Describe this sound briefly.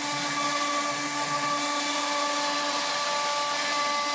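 CNC router spindle running steadily while its bit cuts grooves into a wooden board: a constant whine with a steady hiss of cutting.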